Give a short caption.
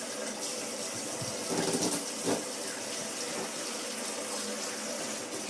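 Water running steadily from a bathtub-shower faucet.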